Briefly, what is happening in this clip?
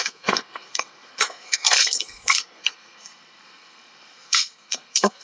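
A cardboard Kinder chocolate advent calendar and a small wrapped chocolate bar being handled: a scatter of short crackles and taps as the bar is taken out of its compartment.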